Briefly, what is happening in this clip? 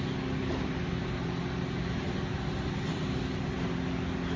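Narrow-gauge steam locomotive Rio Grande Southern No. 41 approaching at low speed.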